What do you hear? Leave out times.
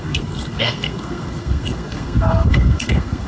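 Eating sounds close to the microphone: scattered small clicks and smacks of chewing and of fingers picking food from a bowl.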